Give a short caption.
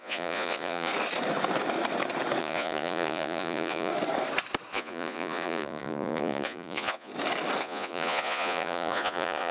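Skateboard wheels rolling over concrete paving slabs, a steady loud rumble.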